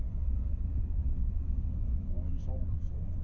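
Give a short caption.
Steady low rumble of engine and tyre noise heard inside a car cabin while it drives along at road speed.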